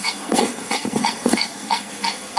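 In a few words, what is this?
cuckoo clock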